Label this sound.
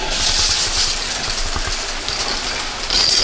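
bathtub faucet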